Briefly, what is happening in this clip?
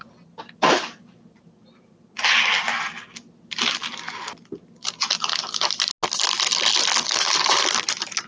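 A trading-card box being torn open and its foil card packs handled and ripped open: crinkling and tearing of wrapper and cardboard.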